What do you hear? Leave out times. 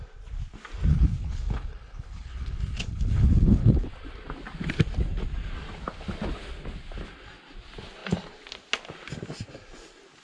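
Boots and hands scrambling over rough rock, with irregular scuffs, scrapes and small clicks of footfalls.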